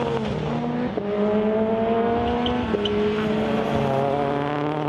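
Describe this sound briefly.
Rally cars' engines driven hard through corners, each rising in pitch under acceleration and dropping at the gear changes and lifts, one car after another, with some tyre squeal.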